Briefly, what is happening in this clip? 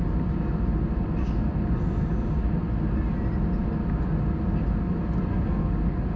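Steady cabin drone inside an Airbus A319 during pushback: a deep, even rumble with a thin steady whine over it.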